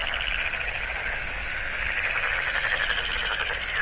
Frogs and geese in a swamp
Listen to frogs and geese in the middle of the night in a swamp during my holiday in Limburg (Netherlands). Recorded with the Zoom H5 recorder + Audio-Technica BP4025 Microfoon in a RØDE Blimp Windshield and Shock Mount System.
ambiance, ambience, bird, birds, BP4025, field-recording, forest, frogs, geese, insects, marsh, marshes, nature, pond, spring, swamp, toads, wetlands, wildlife